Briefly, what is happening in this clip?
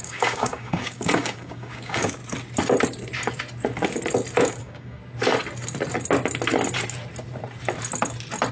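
A kitten batting a perforated plastic cat-toy ball around a cardboard box.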